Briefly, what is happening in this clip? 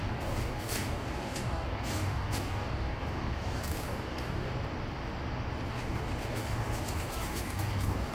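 Small hand blade scraping and cutting into carved foam, in irregular short scratchy strokes, over a steady low hum.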